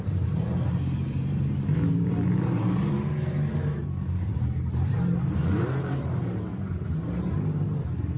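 Several demolition derby cars' engines running at once, with repeated revving rising and falling in pitch as the cars accelerate around the dirt arena.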